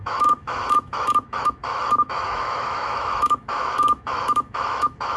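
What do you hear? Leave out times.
Uniden Bearcat 680 CB radio hissing with receiver static from its speaker.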